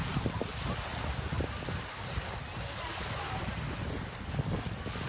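Wind buffeting the phone's microphone in uneven gusts, over small waves breaking and washing up the beach.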